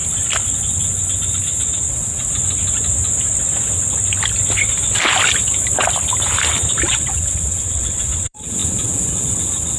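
Steady high-pitched insect chorus, with a few scattered clicks and rustles around the middle, the loudest about five seconds in; the sound drops out for an instant about eight and a half seconds in.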